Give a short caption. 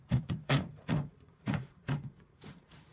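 Maritsa 11 typewriter being typed on, its typebars striking the paper on the platen.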